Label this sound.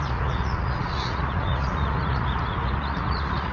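birds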